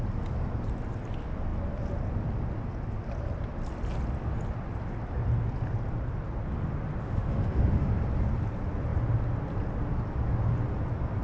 under the Praterbrucke, Vienna
under the Praterbrücke